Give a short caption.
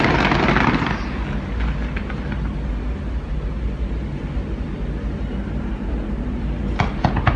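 Fireworks display.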